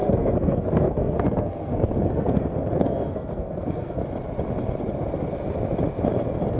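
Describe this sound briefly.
Kawasaki Versys motorcycle riding at speed, its engine and tyre noise under heavy wind rushing over the microphone.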